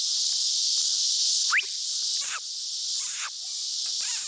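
Steady high insect chorus, with one short rising squeal a little under two seconds in and a few brief scuffing sounds after it.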